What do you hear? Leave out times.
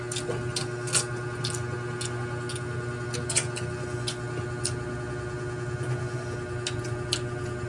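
Eating by hand.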